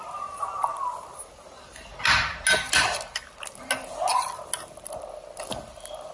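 Metal spoon clinking against a stainless steel cooking pot while meat is stirred and skimmed: three sharp clinks close together a little over one and a half seconds in, then a few lighter taps.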